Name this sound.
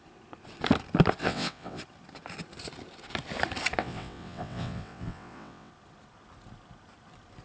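paper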